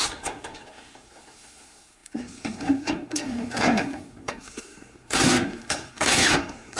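Cordless drill/driver running a self-drilling washer-head screw through the sheet-steel wireway into the wood wall, in several short runs: a steadier, lower run about two seconds in, then three louder bursts over the last two seconds.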